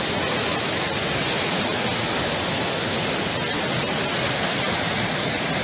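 Steady, even wash of distant ocean surf.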